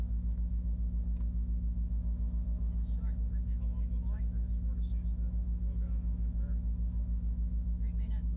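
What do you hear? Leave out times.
Beechcraft Baron 58TC's twin turbocharged six-cylinder piston engines running at low power on the ground, a steady low drone with a fast, even propeller beat.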